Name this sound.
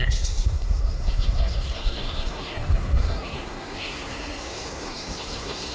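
birds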